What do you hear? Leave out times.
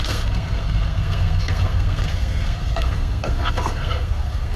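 A plastic spatula stirring a stir-fry in a coated wok, with irregular scrapes and knocks against the pan over a light sizzle.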